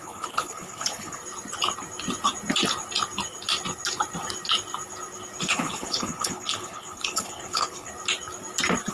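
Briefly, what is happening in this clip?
Close eating sounds of people eating rice and curry by hand: irregular soft clicks and smacks of chewing and lips, scattered without a steady rhythm.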